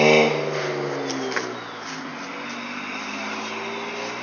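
A car driving past on the street, loudest just after the start, then fading as its engine hum drops in pitch. A fainter engine hum carries on afterwards.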